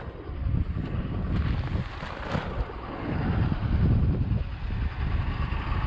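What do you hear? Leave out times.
John Deere tractor pulling a corn planter.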